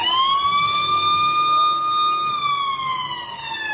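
A siren sounding one loud wail: it starts abruptly, rises quickly in pitch, holds steady for about two seconds, then slides slowly down.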